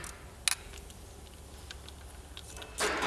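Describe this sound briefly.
Hand ratchet and socket loosening intake manifold bolts: repeated short runs of ratchet clicking and metal tools clinking, with a low steady hum underneath.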